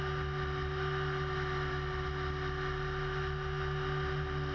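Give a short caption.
Radio-controlled helicopter's motor and rotor heard from aboard the helicopter, running with a steady whine.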